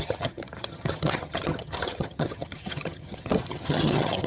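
Hands handling a cardboard trading-card display box: irregular taps, clicks and rustles, with a longer rustle near the end.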